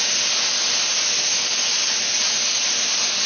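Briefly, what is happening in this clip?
Iwata airbrush spraying paint in a steady hiss of compressed air.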